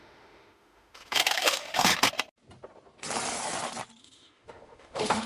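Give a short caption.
A car tyre rolling over and crushing small brittle objects, among them dry tube pasta, in four separate bursts of crunching and crackling with short gaps between. The last burst has a metallic clinking crunch as small metal cups are flattened.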